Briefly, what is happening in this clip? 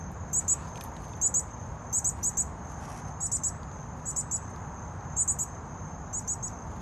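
Insects trilling steadily at a high pitch.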